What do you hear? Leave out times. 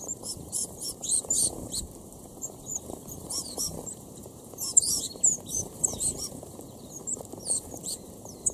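A feeding flock of red-browed finches calling. Many short, high-pitched cheeps and thin squeaks come scattered and overlapping all through.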